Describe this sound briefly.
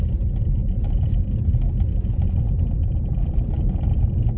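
A car's engine and tyre noise rumble steadily while driving along a narrow, rough paved road, heard from inside the cabin.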